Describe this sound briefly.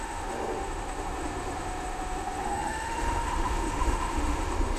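Electric motor and drivetrain of a Traxxas X-Maxx RC monster truck, heard through its onboard camera: a whine that rises and falls in pitch as the throttle changes, several times.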